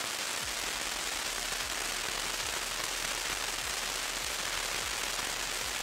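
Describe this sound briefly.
Several firework ground fountains spraying sparks at once: a loud steady hiss thick with crackling.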